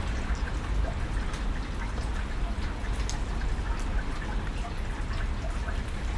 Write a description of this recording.
under the awning of the bar, rainwater runs off into a drain gully, the city, the country & me: june 1, 2012, 99 facets of rain